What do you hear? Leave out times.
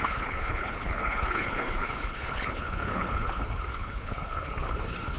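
Choppy sea water sloshing and lapping around a camera held at the waterline, with wind rumbling on the microphone.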